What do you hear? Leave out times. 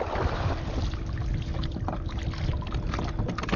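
Wind buffeting the microphone over the rumble of a small fishing boat on the water, with scattered knocks and clicks.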